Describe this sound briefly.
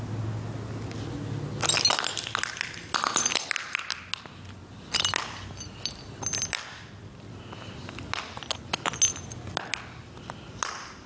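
Broken piggy bank shards being stomped and crushed under sneakers on a concrete floor.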